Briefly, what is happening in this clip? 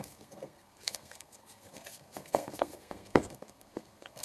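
Chinon CX II 35mm SLR camera being worked by hand: a long series of sharp mechanical clicks, snaps and rattles.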